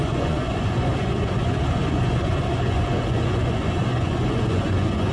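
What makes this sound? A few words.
machine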